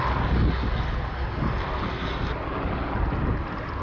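Goodyear FG-1D Corsair's Pratt & Whitney R-2800 radial engine running at takeoff power as the fighter lifts off and climbs out low, a steady heavy drone with wind rumbling on the microphone.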